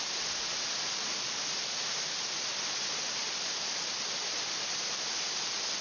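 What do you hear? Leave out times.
Small cascades of a rocky creek spilling over low stone ledges into a pool: a steady rushing hiss of water that stays even throughout.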